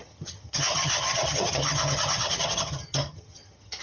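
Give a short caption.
Hand tools working wood: runs of quick, rasping strokes on wood with short gaps and a few knocks between them.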